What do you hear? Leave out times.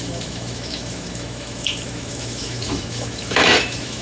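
Plates and utensils being handled: a faint click.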